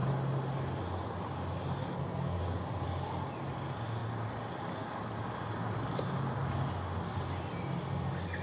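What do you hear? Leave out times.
Steady, high-pitched chorus of insects chirring without pause.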